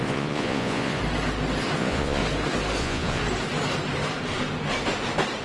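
Passenger train running along the track: a steady rumble of wheels on the rails with a light clickety-clack.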